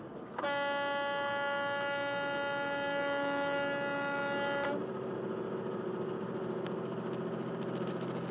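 Semi truck's air horn in one long, steady blast of about four seconds, starting about half a second in and cutting off sharply. It is a warning at a car merging into the truck's lane without checking its blind spot. Steady cab engine and road noise runs underneath.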